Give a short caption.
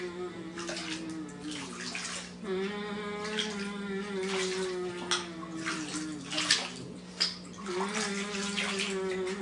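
A woman in labour moaning through a contraction.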